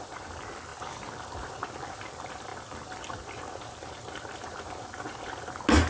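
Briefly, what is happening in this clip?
Pot of rice and broth boiling on a gas stove: a soft, steady bubbling.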